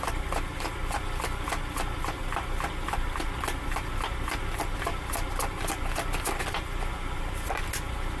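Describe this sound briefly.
Tarot cards being shuffled in the hands.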